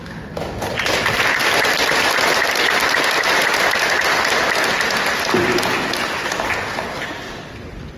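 A congregation applauding: the applause swells about half a second in and fades away near the end, with one clapper close by, clapping sharply about three times a second.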